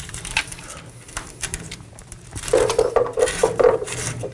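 Brass SharkBite push-to-connect ball valve being fitted onto a copper pipe by hand: light handling at first, then a quick run of metallic clicks and rattles for about a second and a half, starting a little past halfway.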